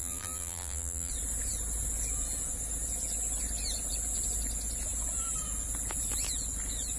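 Rural evening ambience: a steady high-pitched insect drone with scattered short bird chirps.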